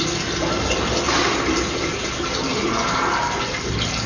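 Steady rush of flowing water in a storm drain, part of a TV drama's sound mix.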